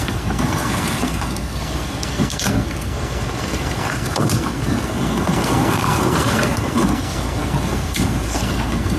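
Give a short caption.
Handling noise of an aluminum canoe being moved by hand through brush: rustling and scraping.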